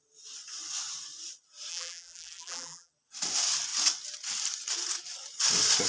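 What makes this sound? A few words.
plastic bag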